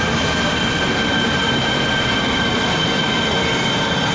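Fukuoka City Subway train running into the station and slowing, a steady rumble under a steady high squeal, with a pitch that falls a little near the end as it comes to a stop.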